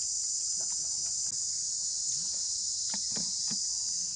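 Steady, high-pitched insect chorus buzzing without a break, with a few faint clicks about three seconds in.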